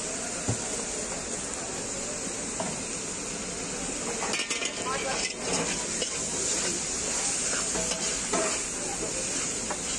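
Noodles and cabbage sizzling in a large wok, with metal spatulas scraping and clattering against the pan as the chowmein is tossed; the clatter gets busier about halfway through.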